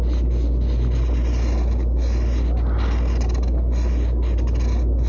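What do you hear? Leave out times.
A pen scratching across a squared-paper notebook page in many short, quick strokes as squares are filled in, over a steady low hum.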